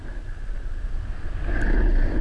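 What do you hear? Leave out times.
Wind rumbling on a GoPro's microphone while a snowboard slides down a groomed slope, its base and edges scraping over packed snow.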